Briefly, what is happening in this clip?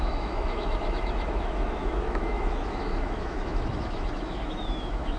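Steady distant jet engine noise from an Airbus A320-family airliner moving away down the runway. Songbirds trill over it several times in short runs of rapid high chirps.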